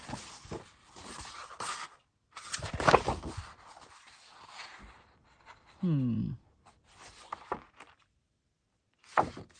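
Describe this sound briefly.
Paper being handled at a desk for a journal page: paper rustling, tearing and scraping in short irregular bursts, with a few light knocks.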